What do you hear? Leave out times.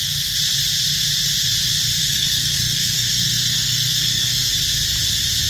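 Steady high-pitched buzzing of an insect chorus.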